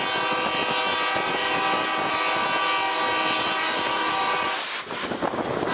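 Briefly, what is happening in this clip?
Locomotive's multi-chime air horn sounding two long blasts with a short break between them, heard from on board the moving train. It is the warning sounded as the train nears a level crossing.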